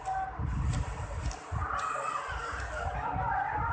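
Homemade toothpaste-and-salt kinetic sand being pressed and cut by hand and with a plastic tool on a tabletop: soft crunching with repeated dull knocks against the table.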